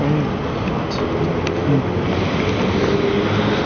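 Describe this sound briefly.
South Western Railway Class 444 Desiro electric multiple unit moving off along the platform at close range: a steady rush of wheel and motor noise with a faint electric hum and a few sharp clicks from the wheels on the rails.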